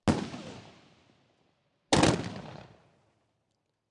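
Two loud bangs from a firework cake's aerial shots, about two seconds apart, each echoing away over a second or so.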